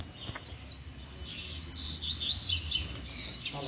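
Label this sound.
seedeater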